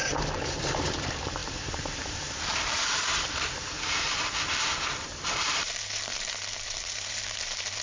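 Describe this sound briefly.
Kitchen sounds in sequence.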